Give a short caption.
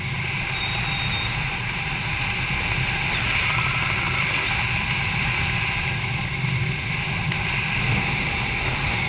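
Wind rushing over a helmet-mounted GoPro during a parachute canopy descent.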